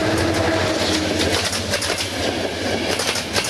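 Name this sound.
train horn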